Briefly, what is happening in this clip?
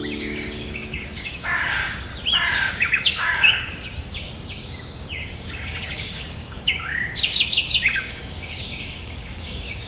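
Several songbirds singing.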